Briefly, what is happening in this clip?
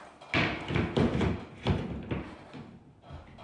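Round white plastic cover plate of a bathroom exhaust fan being handled and pressed up onto the fan housing in the ceiling. It makes a soft rustle.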